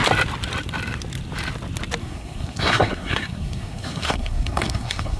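Wood fire crackling with scattered sharp pops over a low steady rumble of flames. Two louder knocks and scrapes, near the start and about three seconds in, as the fire is tended.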